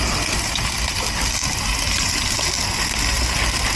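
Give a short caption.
Food sizzling as it cooks, a steady hiss with scattered small crackles.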